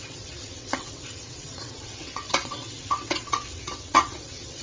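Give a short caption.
Kitchen sounds.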